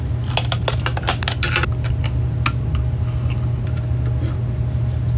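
Sharp plastic clicks and snaps from handling 3D-printed turbine blades, most of them in the first two seconds while the blades sit on a flexible printer build plate, then scattered clicks as they are fitted to a printed hub. A steady low hum runs underneath and cuts off near the end.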